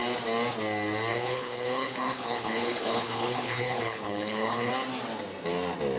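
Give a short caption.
Famel Zundapp 50cc two-stroke moped engine revving up and down as it is ridden through stunts.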